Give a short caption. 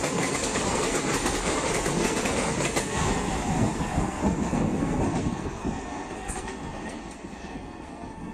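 Passenger train's coaches rushing past at speed, wheels clattering over the rail joints.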